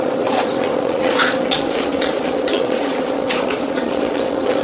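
Close-up chewing and biting of crunchy Flamin' Hot Cheeto-coated fried food: scattered crisp crunches and mouth sounds, over a steady low hum.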